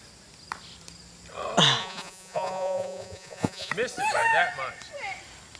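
Indistinct voices of people talking and calling out at a distance, in a few short phrases, with a couple of brief sharp knocks between them.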